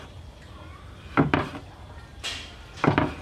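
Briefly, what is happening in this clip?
Broad kitchen knife chopping fresh coconut meat into strips on a round wooden cutting board.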